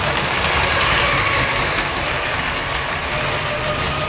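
Motorised Lego Orient Express train running on 9-volt Lego track: a steady whirr of its 9-volt motors, an ungeared one in the loco and a train motor in the tender, with the wheels rolling and clattering over the plastic track. It gets a little louder about a second in as the train passes close.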